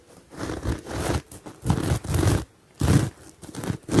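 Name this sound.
footsteps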